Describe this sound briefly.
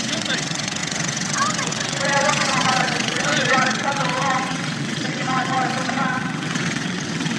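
Small engines of ride-on racing lawn mowers running steadily as several mowers pass, with people's voices over them.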